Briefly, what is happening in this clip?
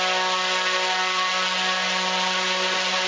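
T-Motor U13 100kV brushless motor spinning a 29-inch three-blade carbon propeller at full throttle: a loud, dead-steady buzzing drone with a stack of even overtones and a rush of air.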